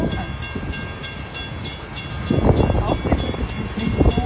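BNSF freight train rolling past with a low rumble that grows louder about halfway through. A high-pitched ringing repeats about four times a second throughout.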